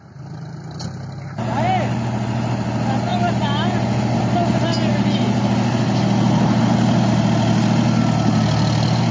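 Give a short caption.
John Deere 5045 D tractor's three-cylinder diesel engine running steadily while the tractor pushes soil with a front dozer blade.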